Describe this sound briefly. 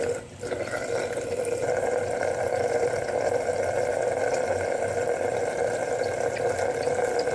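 Bathroom sink tap running steadily, water splashing over a puppy held under the stream and into the basin.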